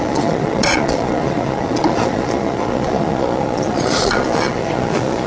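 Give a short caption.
Metal tongs clinking against a metal bowl a handful of times.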